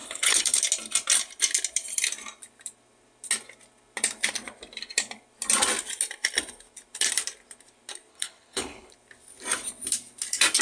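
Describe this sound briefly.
Plastic end covers of an HP LaserJet M607 fuser assembly being handled and snapped onto its metal frame: irregular clicks, taps and rattles, with a few longer scraping stretches.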